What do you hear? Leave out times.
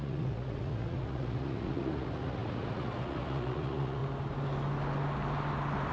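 Car driving on the road: steady tyre and engine noise.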